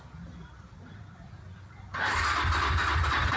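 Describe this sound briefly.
Honda Tiger's single-cylinder four-stroke engine being started after water got into its fuel: a click.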